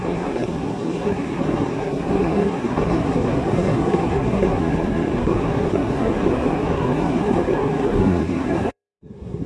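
Steady mechanical hum with several low held tones, the drone of a running motor or machinery. It cuts off sharply about eight and a half seconds in.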